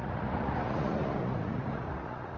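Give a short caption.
A motor vehicle passing on the road.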